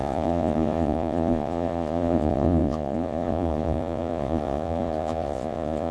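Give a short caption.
Steady rumble of a car driving at town speed, engine and tyre noise on asphalt, with a couple of low thumps from bumps in the road.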